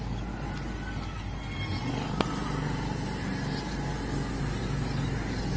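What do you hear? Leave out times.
Busy city street ambience.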